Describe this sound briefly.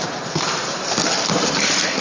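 Cardboard box crunching, rustling and tearing as a young tiger bites and paws at it, with scattered knocks.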